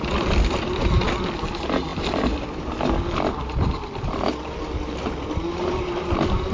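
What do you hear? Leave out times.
Electric drive motor of a wheelchair's power front attachment whining under throttle, its pitch rising and falling with speed, over a continuous rumble and frequent knocks and rattles of the frame and wheels on a bumpy dirt trail.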